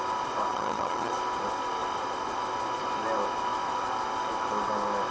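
Steady background hiss with a thin, constant tone, and faint, indistinct voices in the background.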